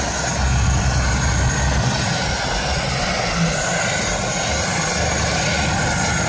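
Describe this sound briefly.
Twin-turbine Airbus H145-type helicopter running with rotors turning, a steady turbine whine over the rotor wash.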